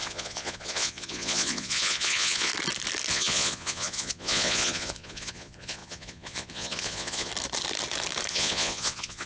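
Thin clear plastic zip-lock bag crinkling and rustling as it is handled and a strand of beads is pulled out of it, loudest between about one and a half and three and a half seconds in and fading out near the end.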